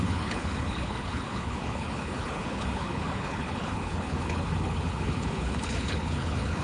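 Hot oil sizzling as batter-coated boiled eggs deep-fry in a large iron kadai, with a few metal clinks of the slotted skimmer against the pan, over a steady low rumble.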